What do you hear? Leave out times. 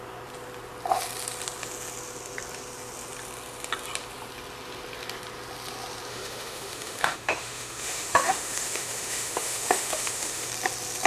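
Diced green bell peppers sizzling in hot oil in a skillet.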